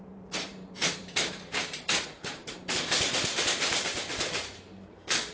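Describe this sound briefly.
White metal wire-shelf stand knocking and clattering as it is shifted into place.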